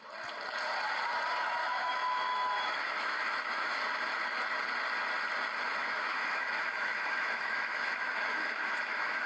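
A large audience applauding, the clapping setting in about half a second in and holding steady, with one short held tone over it about one and a half seconds in.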